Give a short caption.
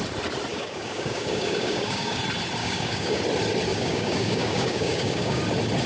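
Double-decker AC express train running at speed: a steady rumble of wheels on the track.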